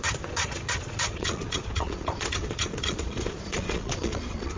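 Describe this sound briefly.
Cleaver slicing lemongrass stalks on a round wooden chopping block.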